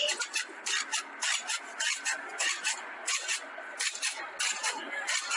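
Skateboard rolling and scraping on concrete ledges: a run of rough, rasping scrapes, a few per second.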